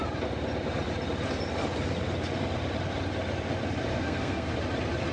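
Honda Crosstourer's V4 engine running at low speed as the motorcycle rolls slowly and pulls up: a steady low rumble.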